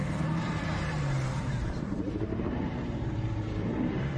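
Suzuki outboard motor running on a small fishing boat under way, a steady low drone that weakens and wavers about halfway through, over water rushing and splashing along the hull as the net is paid out.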